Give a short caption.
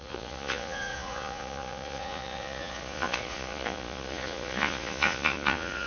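Diesel hydraulic excavator loading soil into a dump truck: the engine runs steadily under a hydraulic whine, with several sharp clanks and thuds as the bucket works and dumps into the steel truck body.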